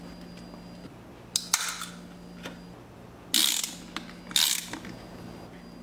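Tools being worked on a plastic soda bottle and on food: a pipe wrench turning the bottle's cap, then a caulking gun squeezing out ketchup. Three short hisses and a few clicks sound over a faint steady hum.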